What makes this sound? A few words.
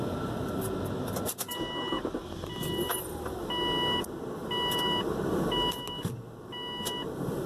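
car chime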